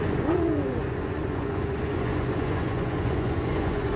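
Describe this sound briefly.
Diesel engine of a cab-over tractor unit running at low speed as it pulls a container trailer slowly through a tight turn, with a steady whine over the engine note.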